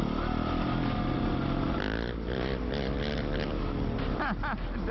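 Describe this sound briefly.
Motorcycle engine under way.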